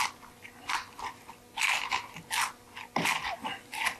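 Wooden pestle pounding fried chillies, garlic, shallot and shrimp paste in a wooden mortar, the chilli cracking and crunching under each stroke. The crunches come in short uneven strokes, roughly one every half second; the mixture is hard to crush.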